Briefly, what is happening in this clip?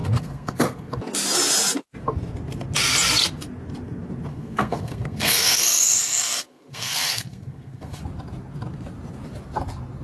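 Handheld electric drill boring into a wooden block in four short bursts.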